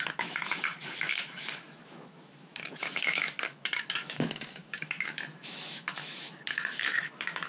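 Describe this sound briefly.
Handling noise: a run of irregular rustles, knocks and light metallic clinks as things are moved about on a cardboard sheet.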